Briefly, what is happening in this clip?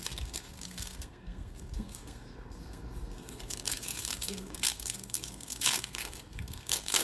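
Trading-card pack wrappers torn open and crumpled by hand, in repeated bursts of crinkling with short pauses between as one pack after another is opened.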